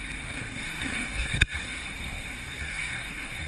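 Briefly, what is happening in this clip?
Off-road motorcycle engine running steadily while riding along a dirt trail, with wind rumble on the microphone and three sharp knocks along the way.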